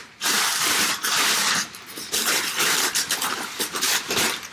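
Brown kraft packing paper crumpling and rustling in several irregular bursts as hands dig through it and pull it out of a cardboard box.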